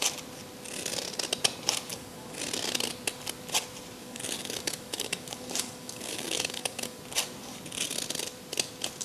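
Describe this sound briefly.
Scissors cutting sheets of craft paper: runs of quick snips with short pauses between them, with a faint steady hum underneath.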